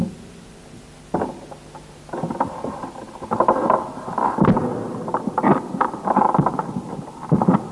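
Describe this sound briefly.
Irregular clattering of knocks, scrapes and thumps, in two busy stretches, with a few sharp loud knocks standing out. A low steady hum comes first, before the clatter begins.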